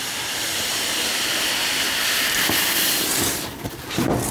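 Cardboard packaging rubbing and sliding as a box is handled during unboxing: a steady hiss that stops about three and a half seconds in, followed by a few light knocks.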